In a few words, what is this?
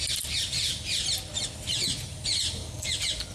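animal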